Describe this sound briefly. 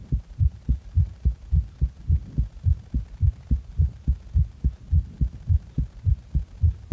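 A human heart beating steadily, heard up close as a regular run of dull low lub-dub beats. It is recorded just after a Monster energy drink taken in the bath and pressure on the chest.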